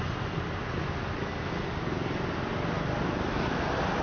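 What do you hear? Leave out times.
Jet airliner engines running as an Airbus A320 rolls along the runway.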